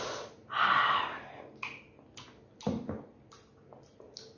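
Two loud breathy huffs of breath, the second the louder, then a run of short, sharp mouth smacks and clicks about every half second, with one duller knock among them about three seconds in.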